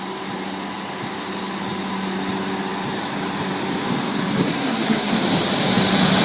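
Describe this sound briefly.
Diesel multiple unit approaching on the platform road.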